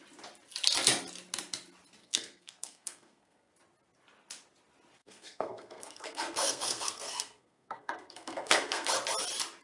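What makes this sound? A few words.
drill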